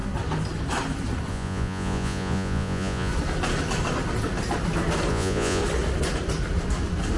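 Train running over the railway viaduct overhead, heard from underneath: a steady low rumble with scattered sharp clacks.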